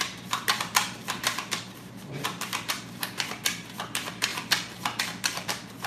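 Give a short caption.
A deck of Rainha das Serpentes oracle cards being shuffled by hand: a long run of quick, dense papery card clicks.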